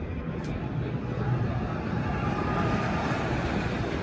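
Steady, loud rush of wind buffeting the phone's microphone high up in an open-mesh Ferris wheel gondola, heaviest in the low rumble, with a faint thin whistle rising and falling around the middle.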